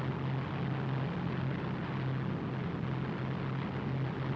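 Steady drone of a propeller aircraft's engines heard from inside the plane: a low hum with a slight pulsing beat over a constant hiss.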